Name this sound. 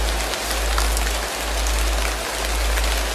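ambient soundscape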